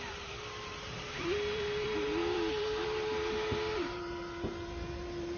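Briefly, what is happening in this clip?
Huina 1594 RC excavator's electric motors whining as the boom, arm and bucket move in turn.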